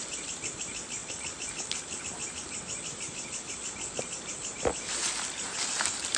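Night insects, crickets or the like, trilling in a steady, regular pulse. From about five seconds in, a few short rustles and knocks break in.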